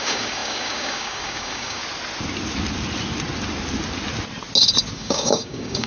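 Wood fire crackling in a mud chulha, with a low rumble joining about two seconds in. Near the end, two sharp metal clinks as a steel kadai is set down on the stove.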